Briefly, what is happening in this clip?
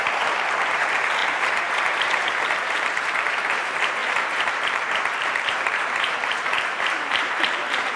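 A seated audience applauding, with steady, sustained clapping from many hands.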